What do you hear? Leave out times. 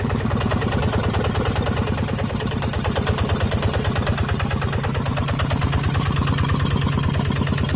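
Kubota RT125 single-cylinder horizontal diesel engine running steadily, with a fast, even chugging of firing pulses.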